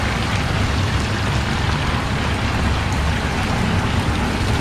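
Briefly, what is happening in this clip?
Hot oil in a deep fryer sizzling steadily around baskets of chicken, over a steady low hum.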